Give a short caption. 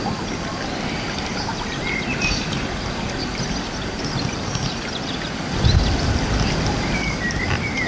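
Outdoor ambience: a steady hiss of background noise with scattered faint, high chirps and ticks.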